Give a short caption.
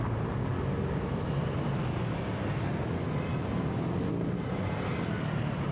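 Traffic noise from a police-escorted motorcade going by: car and motorcycle engines and tyre noise, steady throughout.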